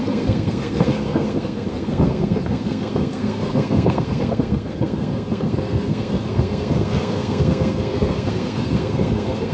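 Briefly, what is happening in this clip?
Passenger train running at speed, heard loud from an open coach doorway: a steady rumble of wheels on the rails with frequent sharp clacks over the joints.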